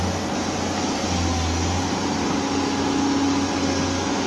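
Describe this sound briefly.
Kobelco hydraulic excavator's diesel engine running steadily with a low hum as the machine crawls through swamp mud.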